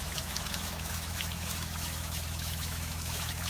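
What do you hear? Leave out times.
Three-tiered stone garden fountain running, its water trickling and splashing steadily from the bowls into the basin, over a steady low hum.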